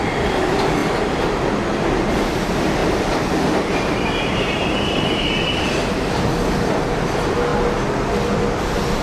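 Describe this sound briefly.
R42 New York City subway train entering a station and braking to a stop: a loud, steady rumble of steel wheels on rail with clacks over the rail joints.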